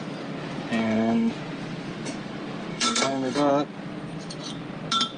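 Light metal clinks of notched chromoly tubing being handled and fitted against another tube, the sharpest about three seconds in and another near the end.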